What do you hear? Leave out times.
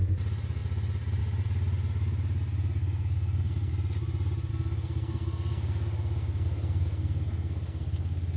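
Polaris RZR XP1000's twin-cylinder engine running steadily up close.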